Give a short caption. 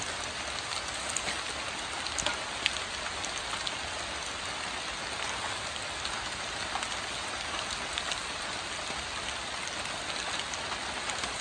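Rain falling steadily, with scattered drops ticking now and then.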